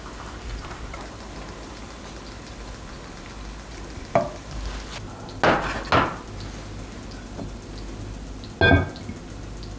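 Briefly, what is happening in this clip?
Dishes and glassware being handled on a table: a scattered series of separate clinks and knocks, a few of them ringing briefly like glass or ceramic.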